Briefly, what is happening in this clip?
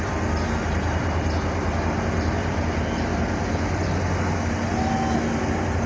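Steady low drone of the Dorothy Ann–Pathfinder tug-barge's diesel engines running at full speed.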